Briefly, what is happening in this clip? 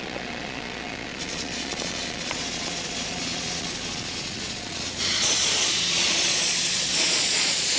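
Pop-up sprinkler heads hissing as compressed air drives the remaining water out of the zone's lines, spitting a mist of water and air.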